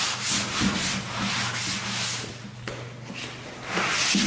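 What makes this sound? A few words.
chalkboard eraser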